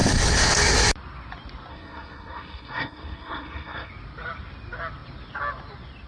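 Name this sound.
goose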